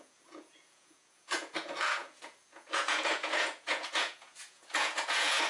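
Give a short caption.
Oscillating spindle sander running steadily as a wooden vise jaw is pressed to it, widening 20 mm guide-rod holes that a Forstner bit left undersize.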